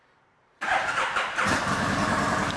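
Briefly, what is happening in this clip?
The key is turned with a click.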